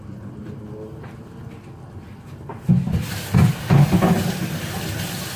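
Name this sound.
kitchen tap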